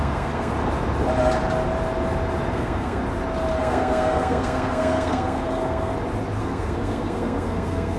Pumpjack well behind storefront church, Los Angeles